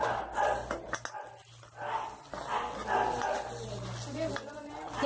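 Raw mango pieces and ground spices sizzling in hot oil in a kadai, with a spoon stirring and knocking against the pan in scattered clicks.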